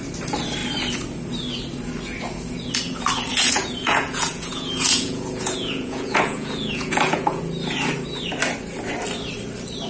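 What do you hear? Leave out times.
Metal spoon and fork scraping and clicking as the last of the fried rice and noodles is gathered up and eaten.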